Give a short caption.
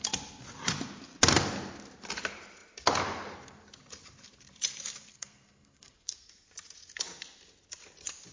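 Hands handling an ARRI 416 16mm film camera magazine: an irregular run of clicks, knocks and taps as its latches and lid are worked, with a few longer handling noises.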